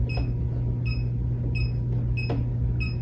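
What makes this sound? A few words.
circuit breaker finder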